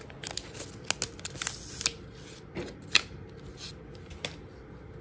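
Crinkling wrapper of a 2021 Topps Archives baseball card pack being opened, a string of sharp crinkles, then the stack of cards slid out of it.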